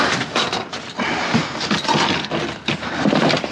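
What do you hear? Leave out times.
Irregular clattering, knocking and rustling of objects being rummaged through and moved about in a dumpster, with many sharp knocks and bangs.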